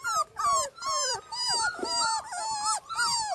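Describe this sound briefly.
Young flat-coated retriever puppies whining.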